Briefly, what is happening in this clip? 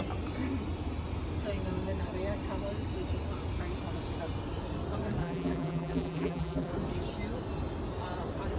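Airliner cabin noise heard inside an aircraft lavatory.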